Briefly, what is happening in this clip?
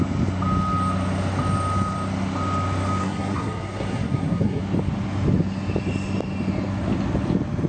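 Diesel engine of a demolition excavator working a grapple, running steadily under load.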